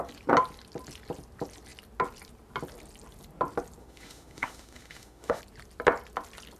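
A wooden spoon stirring gravy into ground lamb and diced vegetables in a glass baking dish, with short irregular knocks of the spoon against the glass, about two a second.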